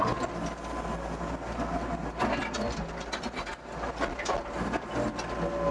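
Doosan DX55 mini excavator running and digging: a steady diesel engine hum with several knocks and clanks from the bucket and arm, and a held whine starting about five seconds in.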